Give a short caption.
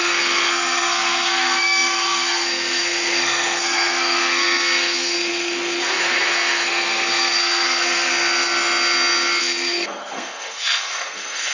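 A few sharp knocks of wooden pieces being handled.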